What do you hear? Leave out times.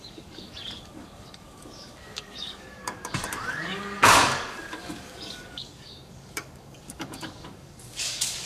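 Scattered clicks and knocks of a hand tool and stiff service cable being worked at the lugs of a metal electrical panel.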